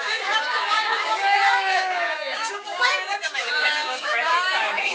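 A group of people talking and calling out at once, many voices overlapping in a room.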